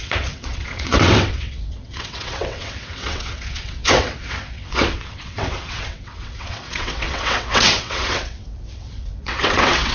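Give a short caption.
Plastic courier mailer being torn open and crinkled by hand: irregular rustling with sharp rips.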